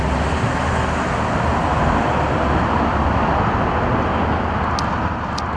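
Steady outdoor background noise: an even hiss-like wash of the kind distant road traffic makes, with a low unsteady rumble under it. Two faint short clicks come about five seconds in, half a second apart.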